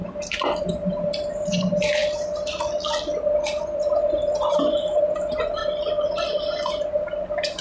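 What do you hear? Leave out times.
Close-up eating sounds: wet chewing and lip-smacking as fish curry is eaten by hand, with many short sharp mouth clicks scattered throughout. A steady faint hum runs underneath.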